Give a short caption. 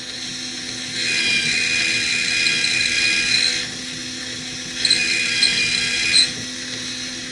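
A Hornady Case Prep Trio's electric motor runs steadily.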